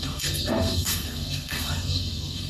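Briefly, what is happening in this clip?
Scattered sharp knocks and clicks over a low steady hum.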